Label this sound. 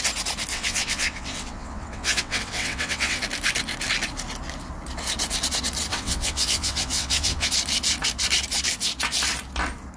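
sandpaper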